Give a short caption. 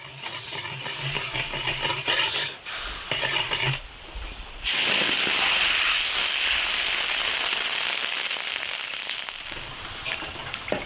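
Food frying in hot oil in an iron wok, sizzling and crackling.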